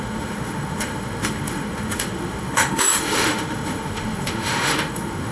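Loose steel saw chain clinking as it is lifted off a tile floor: a sharp clink, then a short metallic jangle about three seconds in, and a softer rattle of the links near the end, amid small handling clicks.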